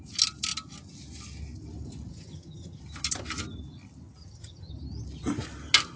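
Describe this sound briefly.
Used engine oil pouring and dripping from the oil pan of a 2.2 L Ecotec engine into a catch pan during an oil change.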